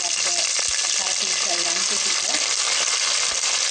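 Curry leaves sizzling in hot oil, a steady crackling hiss as they fry.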